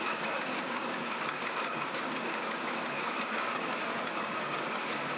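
Garrett steam traction engine driving slowly, its motion and gearing giving a steady mechanical clatter.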